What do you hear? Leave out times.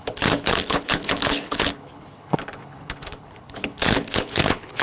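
Makita cordless impact driver with a 9/16-inch socket, backing out the bolts that hold a door block.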